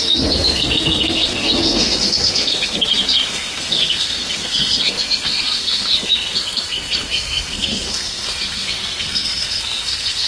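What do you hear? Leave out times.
Several songbirds singing at once, fast trilled and chirping phrases over a soft steady hiss.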